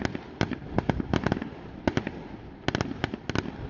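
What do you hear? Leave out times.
Fireworks display.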